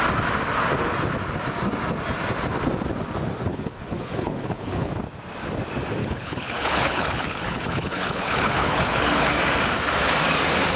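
City road traffic heard from a moving bicycle: a steady rush of car and bus engines and tyre noise. Near the end a low, steady engine hum comes in as the bike rides alongside double-decker buses.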